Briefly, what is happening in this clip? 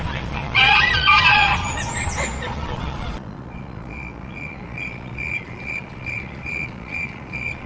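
A run of different animal calls, one short clip after another.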